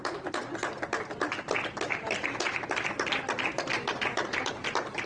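A small group of people clapping: sharp, irregular claps, several a second, with faint voices underneath.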